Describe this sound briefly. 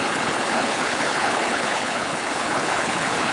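Heavy rain falling steadily on rooftops: a dense, even hiss that holds at one level throughout.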